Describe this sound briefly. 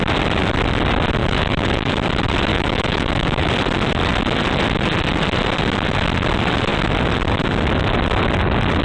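Loud, steady rush of air noise on the onboard camera of a Sky Surfer RC motor glider in flight, even and unbroken with no clear pitch.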